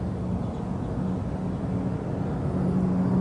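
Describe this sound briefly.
Outdoor background rumble of vehicles, steady and low.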